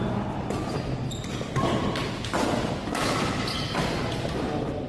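Badminton rally: several sharp racket-on-shuttlecock hits echoing in a large hall, the loudest a little after two and a half seconds in, with brief shoe squeaks on the court floor.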